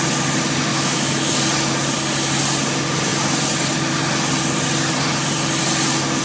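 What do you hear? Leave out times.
Tractor engine running steadily while it powers a Metal-Fach Z560 stationary bale wrapper, which turns a round bale and winds stretch film around it, under a constant hiss.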